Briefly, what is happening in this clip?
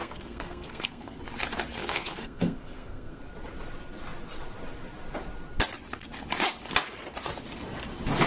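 Hands rummaging through a handbag and wallet: scattered small clicks, clinks and rustling.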